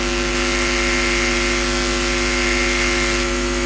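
Steady electrical mains hum and buzz in the microphone and sound system: a stack of several even, unchanging tones, with nothing else over it.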